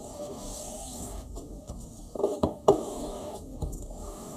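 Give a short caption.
Sheet of origami paper rustling and sliding on a wooden tabletop as fingers fold it into a triangle and press the crease flat.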